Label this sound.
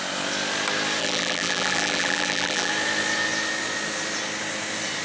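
scooter engine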